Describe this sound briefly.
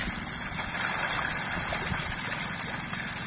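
Continuous splashing and churning of water as a dense school of carp thrash at the surface in a feeding frenzy, competing for thrown feed.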